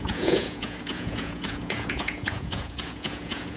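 Hand trigger spray bottle being squeezed again and again, a quick run of short spritzes about three a second.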